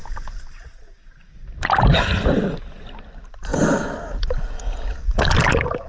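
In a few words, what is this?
water splashing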